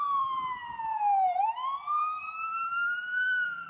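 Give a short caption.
FDNY ambulance siren sounding a slow wail.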